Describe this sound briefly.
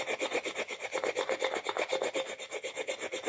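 A Bark River Bushcrafter knife blade scraping a beech-wood file handle in quick, even back-and-forth strokes, with a faint steady tone under the scraping.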